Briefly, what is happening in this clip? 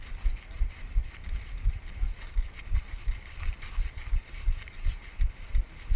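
Footsteps of a group of runners jogging on snow.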